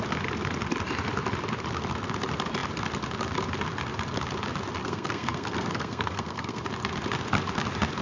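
Several basketballs being dribbled rapidly on a hardwood gym floor, a dense, uneven patter of many overlapping bounces.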